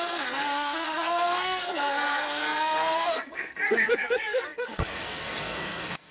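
A man's long, loud yell with a wavering pitch, breaking off about three seconds in into bursts of laughter. After a sudden change, a steady hiss of street noise.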